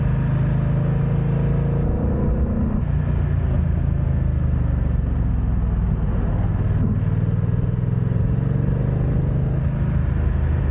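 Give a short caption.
BMW F900XR's 895 cc parallel-twin engine running under way as the motorcycle is ridden, with the revs rising several times.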